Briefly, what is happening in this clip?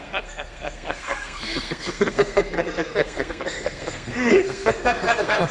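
A man laughing hard, in rapid rhythmic bursts that keep going.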